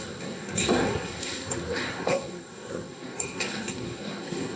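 Spoon and china clinking: a metal spoon against ceramic mugs and plates, with one sharp clink about two seconds in, the loudest sound.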